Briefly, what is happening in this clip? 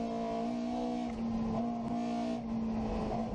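In-car sound of a race-prepared VW Polo's small four-cylinder engine held at high revs through a slalom, its pitch wavering with each turn.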